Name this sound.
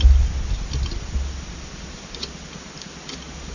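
cordless driver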